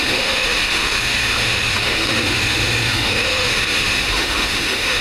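Mallard hen giving soft, low quacking calls, short and repeated about once a second: the contact calls a hen uses to keep her ducklings close. A steady hiss runs underneath.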